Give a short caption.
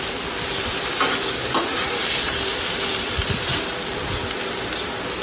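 Thin-sliced sirloin steak meat sizzling steadily on a hot Blackstone flat-top griddle.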